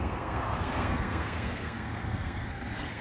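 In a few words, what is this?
ambient noise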